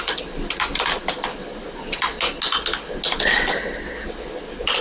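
Typing on a computer keyboard: keystroke clicks come in short, irregular clusters.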